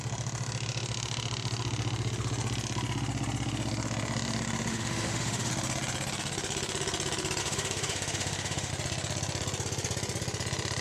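A boat engine running steadily, close by, with a fast even chugging, easing slightly about five and a half seconds in.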